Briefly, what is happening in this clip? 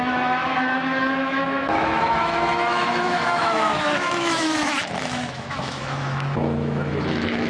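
Endurance race cars running at speed on the circuit, several engine notes overlapping.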